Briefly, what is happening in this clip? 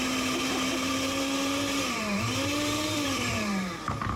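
Countertop blender motor running at speed, blending a thick blueberry smoothie.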